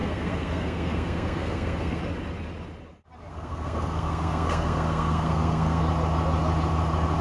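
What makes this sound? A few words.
train engine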